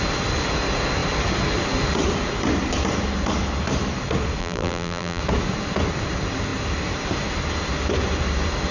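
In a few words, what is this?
knocking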